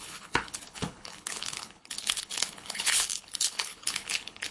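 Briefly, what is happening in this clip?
Foil Yu-Gi-Oh! booster pack wrapper being torn open and crumpled in the hands.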